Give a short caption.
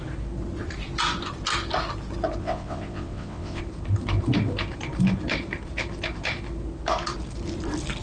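Hand-held mesh sieve being tapped to dust cocoa powder, first in scattered taps.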